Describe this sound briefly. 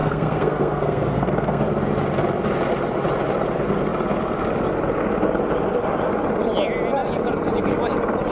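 AH-64 Apache attack helicopter flying overhead, its rotor and turbine noise loud and steady.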